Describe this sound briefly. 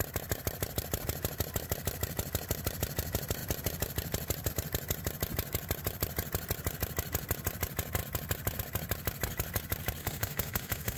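Small vertical-cylinder model gas engine running steadily, its exhaust popping in a fast, even beat.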